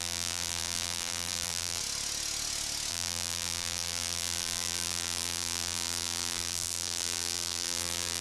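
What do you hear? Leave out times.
Go-kart's small pull-start engine held at high revs in a burnout, the rear tire spinning on pavement with a steady hiss of scrubbing rubber; the tire is being worn through.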